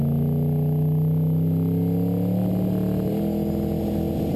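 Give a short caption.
Turbocharged 435ci Windsor V8 in a Ford XW Fairmont drag car revving up.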